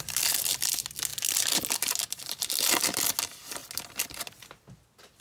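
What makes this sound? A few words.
card pack wrapper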